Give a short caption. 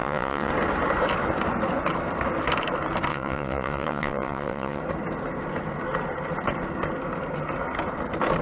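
O gauge three-rail model train moving off and running, heard from on board a carriage.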